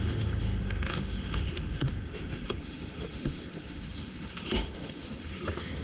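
A few sharp clicks and taps from handling a plastic additive bottle and a motorcycle's fuel-tank filler cap, four in all, the loudest about four and a half seconds in, over a low steady background rumble.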